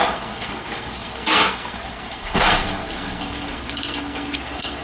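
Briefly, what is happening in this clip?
Kitchen items handled on a counter: a few sharp knocks and clicks.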